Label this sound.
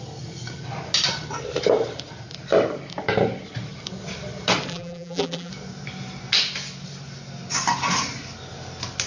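kitchen utensils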